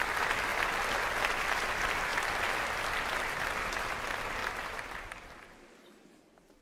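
Audience applauding, a dense patter of many clapping hands that fades away from about four and a half seconds in.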